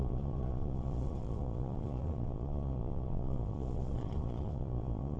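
A steady low mechanical hum with an even background noise over it.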